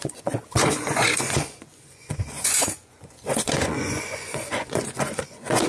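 Cardboard toy box being turned over and worked open by hand: irregular knocks, taps and scraping rustles of cardboard, with a short lull in the middle.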